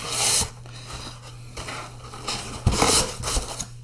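Cardboard box and its packaging being handled and pulled apart: rustling and scraping, with two louder bursts, about half a second in and about three seconds in.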